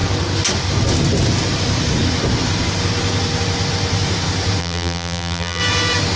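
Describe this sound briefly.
Heavy mining dump truck's diesel engine running with a steady low drone, heard from on board.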